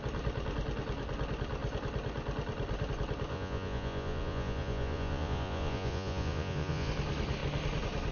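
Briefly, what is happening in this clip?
TVS XL100 moped's small single-cylinder engine idling steadily.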